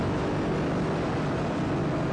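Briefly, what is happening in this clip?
Harsh noise: a dense, heavily distorted wall of sound at full level. It opens on the fading tail of the previous blast and a brief lull.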